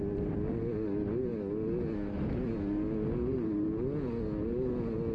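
Sherco enduro dirt bike engine running hard under the rider, heard on board. Its pitch dips and climbs again a few times as the throttle is rolled off and back on, over a rough low rumble.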